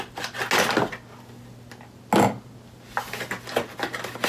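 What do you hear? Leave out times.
Knife cutting and prying open product packaging.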